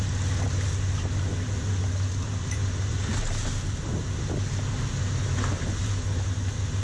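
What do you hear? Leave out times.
A sportfishing boat's engines running with a steady low drone.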